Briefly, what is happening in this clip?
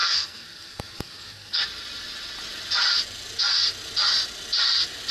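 Steam-locomotive exhaust chuffs from the DCC sound decoder in a Dapol N gauge Britannia-class model: a few slow beats.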